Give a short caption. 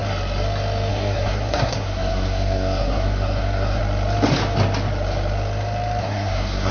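Komatsu PC75 mini excavator's diesel engine running steadily under working load, with a wavering hydraulic whine as the arm and bucket move. A few sharp cracks come through as brush is broken.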